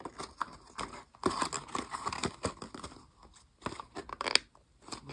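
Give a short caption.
Small cardboard Littlest Pet Shop blind box being handled and its top flaps pulled open: scraping, crinkling and light tearing of card.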